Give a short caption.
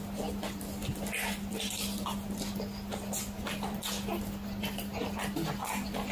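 Close-miked eating: many short, wet mouth clicks of chewing and slurping spicy fire noodles, with a steady low hum underneath.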